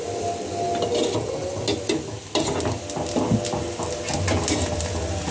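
A besan chilla cooking on a hot iron tawa, frying with a faint steady sizzle, with scattered clicks and scrapes of a steel spatula against the pan, most of them in the middle.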